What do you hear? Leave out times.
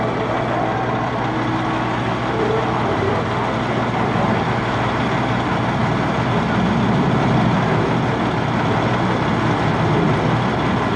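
A military heavy truck's diesel engine running steadily, with people talking around it.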